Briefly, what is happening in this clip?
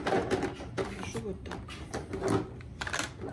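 Glass cosmetic jars and metal-capped bottles clicking and clattering as they are handled and set down one by one in a plastic tray and a gift case.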